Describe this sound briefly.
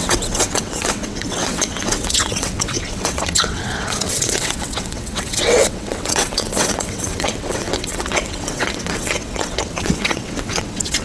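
A person eating close to the microphone: bites and chewing of fried khinkali and green onion. Crisp crackles are scattered throughout, with a few louder crunches.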